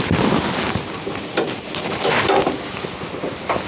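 A few faint clicks and knocks with light rustling, from hands working metal parts at the sieve area of a combine harvester. The sharpest click comes just after the start.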